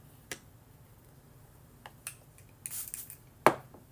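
A few sharp light clicks and taps from handling, with a brief rustle about three seconds in and the loudest click just before the end.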